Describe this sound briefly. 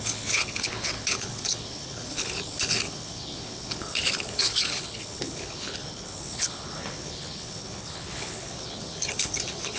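Scattered light metallic clicks and scratches of a steel dental pick scraping hardened grease and grime out of the grease raceway in a bulldozer bucket pin bore.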